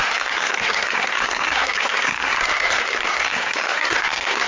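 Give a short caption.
Audience applauding steadily: dense, continuous clapping throughout.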